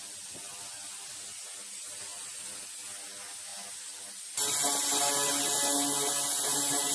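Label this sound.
laser cleaner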